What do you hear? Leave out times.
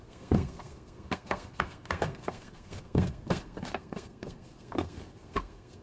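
Irregular knocks and clatter of a plastic dough tub and hands against a stainless-steel work bench as a large proofed bread dough is turned out.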